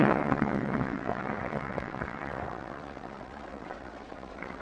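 A sudden loud blast as a .243 hunting rifle's bullet hits a 50-pound block of ice and shatters it, followed by a crackling patter of ice fragments that dies away over about three seconds.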